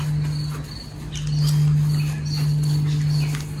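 Outdoor ambience: a steady low hum with an insect chirping in a high, pulsing tone above it, and faint soft steps on grass.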